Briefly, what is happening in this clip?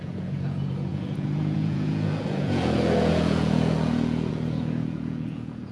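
A motor vehicle's engine passing by.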